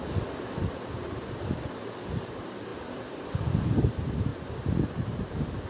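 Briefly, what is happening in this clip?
A cloth duster rubbing across a whiteboard as it is wiped clean, in uneven strokes. Under it runs a steady fan-like whir, with low rumbling gusts that come and go.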